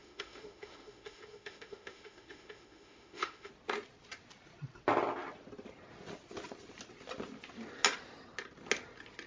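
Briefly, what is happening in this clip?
A screwdriver turning the mounting screws on the side of a metal optical drive: irregular small metallic clicks, ticks and rattles.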